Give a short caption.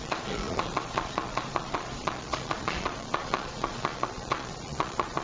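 Chalk writing on a blackboard.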